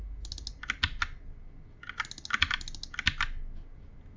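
Computer keyboard typing: a short run of keystrokes about half a second in, then a longer run from about two seconds to three and a half seconds.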